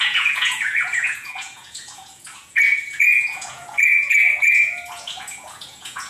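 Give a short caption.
Yellow-vented bulbul singing.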